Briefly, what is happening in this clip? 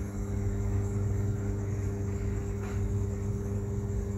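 A steady low electrical hum over a faint hiss, unchanging throughout.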